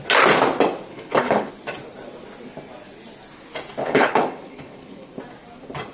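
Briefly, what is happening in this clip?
Foosball table in play: sharp clacks and knocks of the ball, the player figures and the rods striking.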